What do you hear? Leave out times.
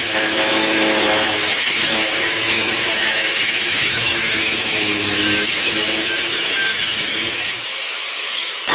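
Electric angle grinder with a thin cut-off wheel cutting through steel plate.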